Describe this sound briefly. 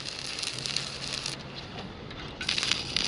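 Electric welding arc crackling steadily.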